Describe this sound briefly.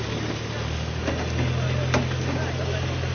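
Distant shouts and calls of youth footballers on the pitch over a steady low rumble.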